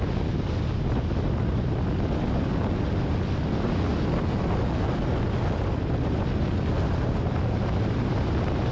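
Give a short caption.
Harley-Davidson Sportster XL1200R's air-cooled V-twin engine running steadily at cruising speed, with heavy wind noise on the microphone.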